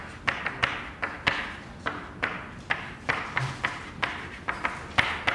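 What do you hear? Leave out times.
Chalk writing on a blackboard.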